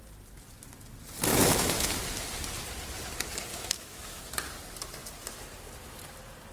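A flock of feral pigeons taking off together: a sudden loud rush of flapping wings about one and a half seconds in that fades as the birds fly off, with a few sharp wing claps after it.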